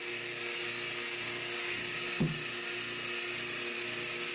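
Bullard air pump running steadily, a constant noisy hum over hiss, as it pumps air into a homemade hyperbaric chamber and builds the pressure. A brief knock comes about halfway through.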